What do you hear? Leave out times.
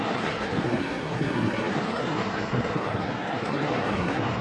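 Sea surf washing on a beach, with wind on the microphone.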